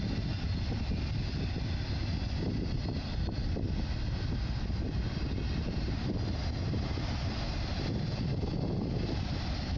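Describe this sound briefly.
BNSF double-stack intermodal freight train rolling past close by: the container well cars' steel wheels make a loud, steady rumble on the rails.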